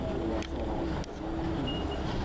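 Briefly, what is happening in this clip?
Inside a moving Flyer trolleybus: indistinct passengers' voices over the steady low rumble of the bus running, with a few light clicks.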